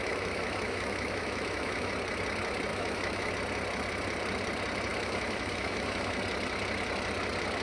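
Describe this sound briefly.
Underfloor diesel engine of a class VT614 diesel multiple unit idling steadily.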